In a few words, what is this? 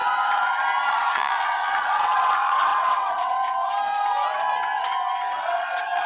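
crowd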